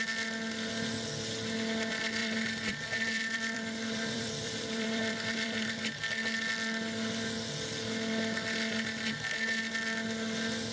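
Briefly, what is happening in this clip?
CNC mill spindle running with a small end mill cutting a Stone Hopea burl wood ring blank turned on the fourth axis: a steady high whine over the hiss of cutting.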